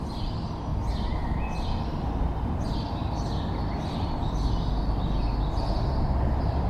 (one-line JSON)
{"title": "Berlin: Vermessungspunkt Friedel- / Pflügerstraße - Klangvermessung Kreuzkölln ::: 22.05.2011 ::: 05:25", "date": "2011-05-22 05:25:00", "latitude": "52.49", "longitude": "13.43", "altitude": "40", "timezone": "Europe/Berlin"}